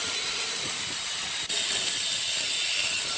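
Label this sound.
wood lathe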